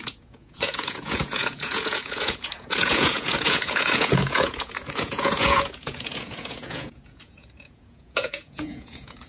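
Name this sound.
plastic bag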